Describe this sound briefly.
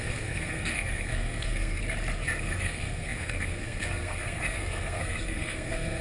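Underwater ambience of a swimming pool.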